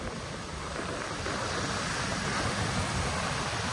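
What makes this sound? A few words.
ocean waves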